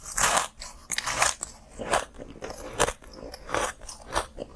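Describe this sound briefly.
A person biting and chewing coloured shaved ice packed into domes.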